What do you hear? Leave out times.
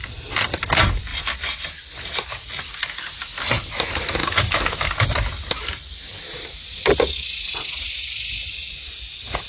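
Scattered sharp plastic clicks and knocks of Cadillac STS center-stack dash trim being pried at and handled around the radio.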